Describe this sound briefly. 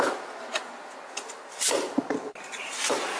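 Chinese cleaver slicing a peeled potato into thick rounds on a wooden cutting board: three separate cuts, each ending in a knock of the blade on the board, with a few lighter taps in between.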